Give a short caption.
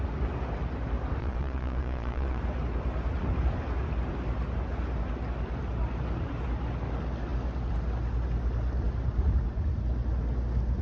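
Boat under way through open water, with a steady rush of wind and water and heavy wind buffeting on the microphone.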